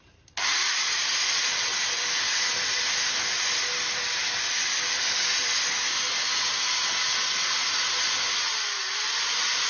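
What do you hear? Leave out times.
Electric drill spinning a wire brush against a cylinder head's combustion chamber, scrubbing out carbon deposits.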